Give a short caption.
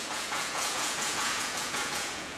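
Industrial machinery in a nitrogen generator plant.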